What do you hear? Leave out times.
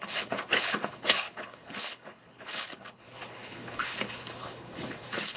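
Hand ratchet with a 19 mm socket clicking in repeated, uneven strokes as a fine-thread subframe bolt is run up snug by hand through a subframe collar.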